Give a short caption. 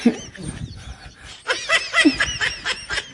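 A person laughing in runs of quick, rapid pulses.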